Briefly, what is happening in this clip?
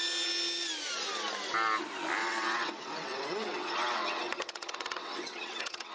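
Table saw motor running at steady speed.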